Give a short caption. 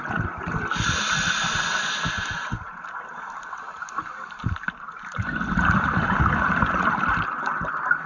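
Scuba regulator breathing underwater.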